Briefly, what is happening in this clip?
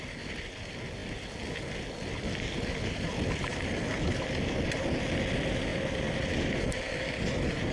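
Wind buffeting the microphone of a handlebar-view action camera on a moving electric bicycle, with tyre rumble on a packed-gravel path.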